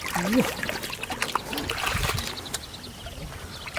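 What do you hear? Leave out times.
Shallow muddy water trickling and splashing around a plastic basket being scooped through it by hand, with small clicks and drips.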